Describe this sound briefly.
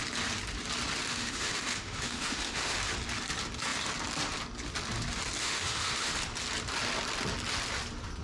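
Plastic poly shipping mailer crinkling irregularly as it is handled, torn open and a cardboard box pulled out of it.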